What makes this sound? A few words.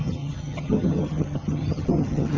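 wind noise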